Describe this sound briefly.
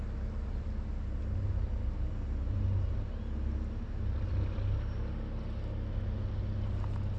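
A heavy vehicle's engine running steadily.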